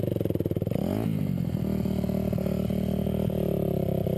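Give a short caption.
Dirt bike engine being ridden hard on a sandy trail, its pitch rising and falling over and over as the throttle is worked, with a few sharp knocks and clatter from the bike hitting bumps.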